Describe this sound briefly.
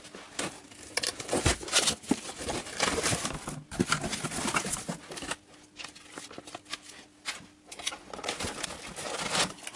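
A cardboard box and its packing being handled while a jump starter is unpacked: cardboard rustling and scraping, and plastic parts clicking and knocking.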